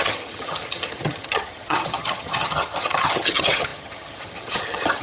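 Plastic bags crinkling and paper rustling as a plastic model kit's bagged sprues, decal sheet and instruction booklet are handled and lifted out of its cardboard box: a run of short rustles and light knocks, dying down about four seconds in.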